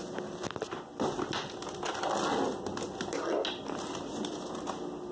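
A few light knocks and clicks with short bouts of rustling over the first four seconds or so, then only faint background.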